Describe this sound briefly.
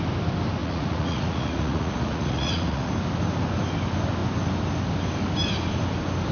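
Outdoor ambience of steady rumbling background noise.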